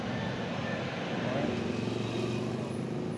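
Roadside traffic, passing motor vehicle engines, running steadily; it swells a little in the middle and fades near the end.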